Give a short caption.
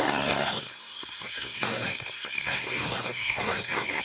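Makita GA4031 720 W 100 mm angle grinder running at speed with its disc grinding into a metal plate: a steady high whine under a harsh, rough grinding noise.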